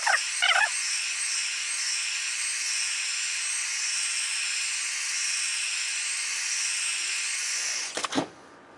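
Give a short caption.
Small handheld heat gun running, its fan blowing a steady hiss with a faint whine as it heats a phone's back cover to soften the adhesive tape.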